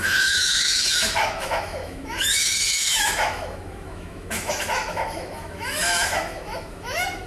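Toddler screaming and crying as her ear is pierced: two long, loud wails, then shorter broken sobbing cries.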